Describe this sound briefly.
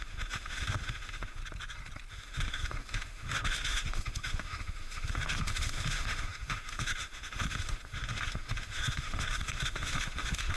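Mountain bike running fast down a rough dirt and stony singletrack: tyres crunching over loose ground, with the bike rattling and clattering over bumps and wind rumbling on the action-camera microphone.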